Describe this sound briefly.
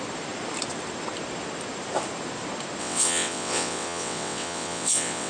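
Hands tapping and brushing against each other and the body while signing in American Sign Language: scattered short taps, three louder ones.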